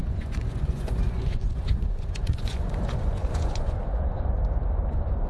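Steady low roar of a large jet airliner's engines on the runway, heard from a distance, with wind buffeting the microphone.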